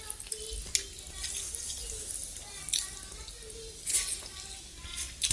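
Close-up wet eating sounds: mouth smacks and chewing clicks from someone eating rice with bottle gourd (lau) curry by hand, with fingers gathering the food on a steel plate. The clicks come irregularly, a few each second.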